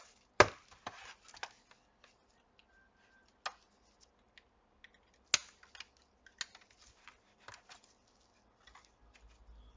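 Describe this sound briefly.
Small hand screwdriver driving screws back into a laptop's plastic chassis, in four bursts of rapid clicking. Later come a few single sharp plastic clicks as the case is pressed together along its edge.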